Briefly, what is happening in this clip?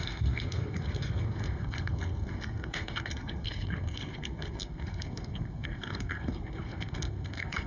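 Domestic cat crunching dry kibble: a steady run of small crunching clicks as it chews, with a few louder clicks now and then.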